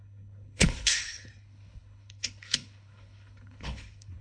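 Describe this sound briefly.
Air rifle shots in an indoor range.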